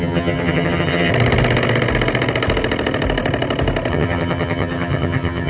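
Miniature Dongfeng-style hand-tractor diesel engine model running after being started, with a rapid, even chugging made to mimic a rice-field tractor diesel.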